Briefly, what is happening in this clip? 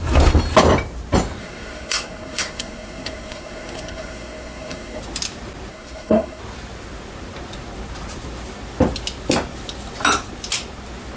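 Hand tools clicking and clinking against the metal bolts and housing of a rotary hammer as its front housing bolts are worked in. The clicks come at irregular times.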